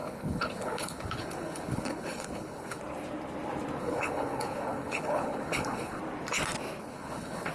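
Hand-handling noise from an electric motor being taken apart: light clicks, taps and rustling as wire spade terminals are pulled off and the armature is slid out of its aluminium housing. A sharp click about two-thirds of the way through is the loudest sound.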